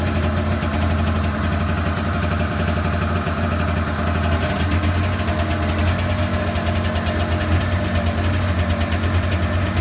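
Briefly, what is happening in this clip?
1996 Polaris Indy Lite 340's two-stroke engine idling on choke just after a cold start, running roughly; the owner puts the rough running down to stale gas left in the tank for six months.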